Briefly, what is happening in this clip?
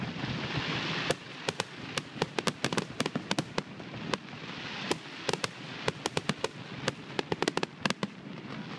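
Aerial fireworks display: shells bursting in quick succession, a continuous run of sharp bangs and booms over a steady crackle.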